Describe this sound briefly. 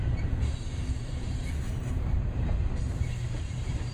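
Intermodal freight train's double-stack and trailer cars rolling past close by: a steady heavy rumble of steel wheels on rail, with thin high-pitched wheel squeals coming and going.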